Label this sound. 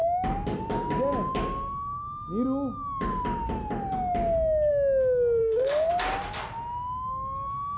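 siren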